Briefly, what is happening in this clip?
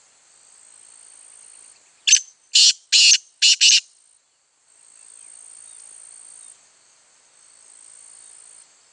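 Black francolin calling.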